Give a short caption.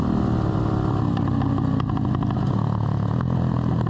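Grass kart engine running hard through a race, its pitch rising and falling again and again as it speeds up and backs off.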